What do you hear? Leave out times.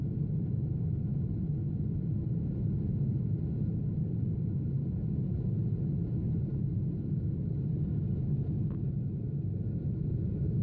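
Jet airliner cabin noise beside the wing-mounted turbofan engine during the climb after takeoff: a loud, steady rumble with a faint steady whine above it.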